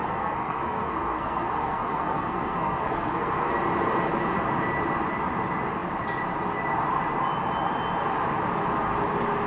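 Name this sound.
road traffic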